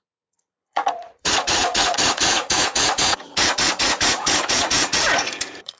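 Cordless impact wrench with a long socket extension hammering on a bolt of a semi truck's V-rod bearing mount, in hard pulses about five a second with a short break in the middle. It ends with a brief rising whine.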